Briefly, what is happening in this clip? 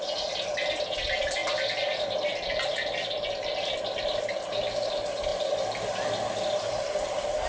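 Raw beef slices sizzling and crackling in a hot oiled wok over a lit gas burner, with a steady hum under the sizzle.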